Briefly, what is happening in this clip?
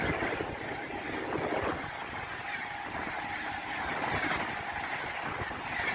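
Moving passenger train heard from its open doorway: steady rumble of wheels on rail with clickety-clack over rail joints and wind rushing past, while express trains pass on the adjacent track.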